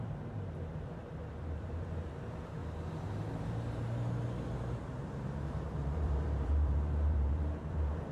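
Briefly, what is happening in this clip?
Cabin noise of a 2001 Gillig Phantom electric trolleybus under way: a steady hum from its electric traction motor, rebuilt from old AMG trolleybuses, over a low road rumble.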